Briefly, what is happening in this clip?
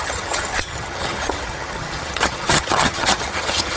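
Campfire crackling with a steady hiss and sharp pops.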